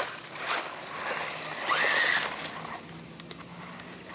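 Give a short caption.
Brushless electric motor of a 1/14-scale RC buggy whining in short bursts of throttle, its pitch rising quickly each time, more than a dozen times, with the tyres spraying loose dirt.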